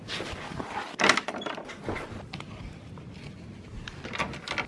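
Handling noise as things are gathered and packed into a fabric backpack: rustling with a string of irregular clicks and knocks, the loudest about a second in.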